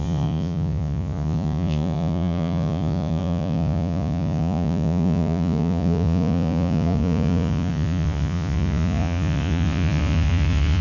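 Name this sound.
car engine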